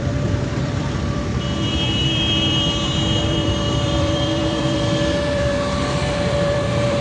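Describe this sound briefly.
Road traffic running steadily, with vehicle horns honking.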